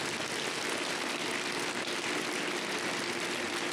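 Audience applauding: a steady, dense clatter of many hands clapping that begins to taper off near the end.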